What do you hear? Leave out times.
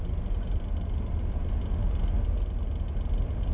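The rebuilt 1994 Chevrolet Camaro Z28's 5.7-litre LT1 V8 running, heard from inside the cabin as a steady low rumble.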